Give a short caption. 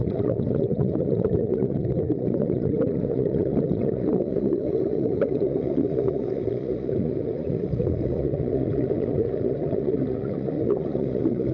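Muffled, steady rushing of scuba divers' exhaled bubbles and regulator breathing, recorded underwater, with scattered small clicks.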